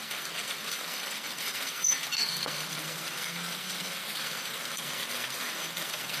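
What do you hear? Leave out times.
Hand work on aluminium sheet.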